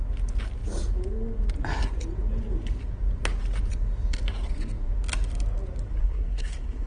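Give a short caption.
Metal fork clinking and scraping on a stainless steel plate of noodles, with chewing between the clicks. A steady low hum runs underneath.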